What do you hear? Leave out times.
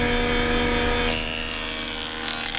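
Old belt-driven Craftsman jointer running, its three-blade cutterhead planing the edge of a treated wood board fed across it: a steady machine whine under the rasp of the cut. The cutting sound changes a few times as the board moves over the cutterhead.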